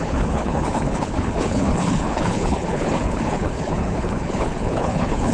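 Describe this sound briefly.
Passenger express train running along the track, heard from on board: a steady loud rumble of wheels on rail, with faint ticks from the rail joints.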